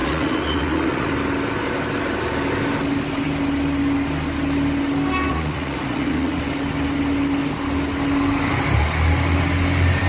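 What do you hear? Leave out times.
Iarnród Éireann 29000 Class diesel multiple unit at the platform, its diesel engines running with a steady hum over a low drone.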